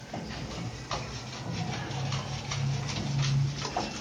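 A wet dog being scrubbed by hand in a plastic tub of water: a few sharp clicks and small splashes, over a low hum that grows louder about three seconds in.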